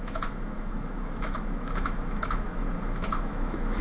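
A handful of light computer keyboard key presses, some in quick pairs, as a spacing value is typed in.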